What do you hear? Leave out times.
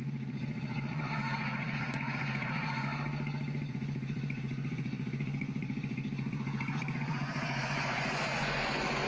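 Small motorcycle engine running steadily at idle.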